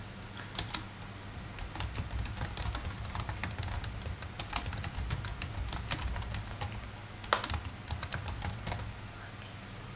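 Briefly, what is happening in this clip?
Typing on a computer keyboard.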